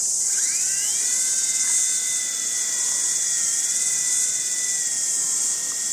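A WLtoys V911 fixed-pitch micro RC helicopter's electric motor spools up with a rising whine about half a second in, then holds a steady whine as the helicopter flies. A steady high insect buzz runs underneath throughout.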